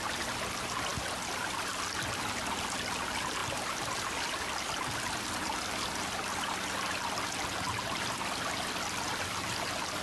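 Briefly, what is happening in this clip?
Water cascading over artificial rock waterfalls into a swimming pool: a steady, even splashing.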